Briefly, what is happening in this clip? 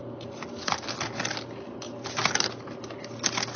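Paper banknotes being unfolded and handled, crinkling and rustling in irregular bursts.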